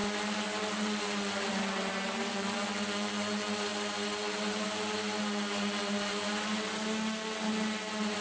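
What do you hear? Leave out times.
Electric motors and propellers of a Droidworx ADX-4 coaxial multirotor drone buzzing steadily in flight, heard close up from the camera it carries, with the pitch wavering up and down as the motor speeds change.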